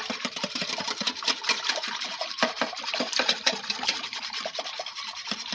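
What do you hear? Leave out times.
Wire whisk beating a thin, creamy liquid in a crock-pot insert.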